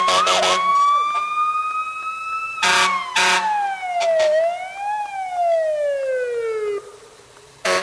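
Police siren on a slow wail: the tone rises gradually, falls, rises briefly again and sinks away before stopping. Short harsh horn-like blasts sound over it in a rapid string just after it starts, twice about midway, and twice more near the end.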